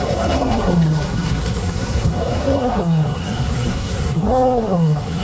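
Male lion roaring: three deep calls about two seconds apart, each rising and then falling in pitch. It is a pride male's territorial roar proclaiming ownership.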